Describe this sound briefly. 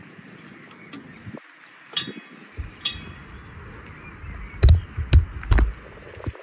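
Raw beef chunks being packed by hand into large glass jars: a few light glass clinks.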